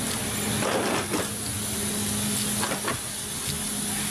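Steady machinery hum with one constant low tone and a rumble, heard inside an airport jet bridge. A few brief knocks come about a second in and again around three seconds.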